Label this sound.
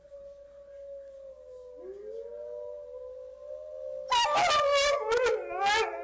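dog howl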